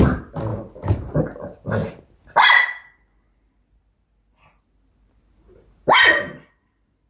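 Small dog growling in a quick run of short grumbles, about three a second, then barking sharply twice, about three and a half seconds apart, worked up over a piece of food on the floor in front of it.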